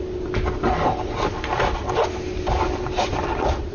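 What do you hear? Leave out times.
Plastic-handled insulated screwdrivers clacking and rustling as they are slid in and out of the elastic loops of a fabric tool case.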